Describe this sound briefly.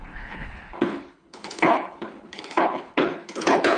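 Hand work on a lawn mower's parts.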